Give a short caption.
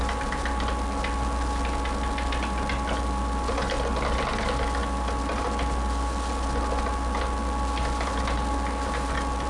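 Computer keyboard typing: short irregular key clicks in quick runs, over a steady electrical hum with a faint constant whine.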